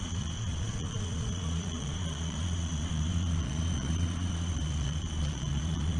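Outdoor background noise: a steady low rumble under a steady high-pitched hum, with no distinct events.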